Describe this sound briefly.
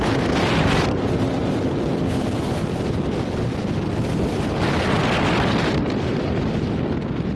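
Wind buffeting hard on the microphone of a moving motorcycle, rising in three gusts, with the Yamaha DT175's two-stroke single-cylinder engine faintly underneath.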